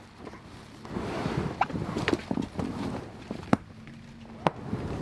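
Inflatable raft being dragged up a bank through dry leaves and brush: rustling and scraping, with a few sharp knocks.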